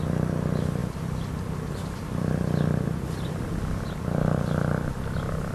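Domestic cat purring, the purr swelling and fading in a steady rhythm about once a second with each breath in and out.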